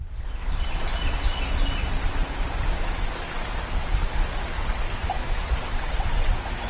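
River ambience fading in: a steady rush of flowing water with a heavy low rumble underneath. A few faint high chirps come about one and a half seconds in.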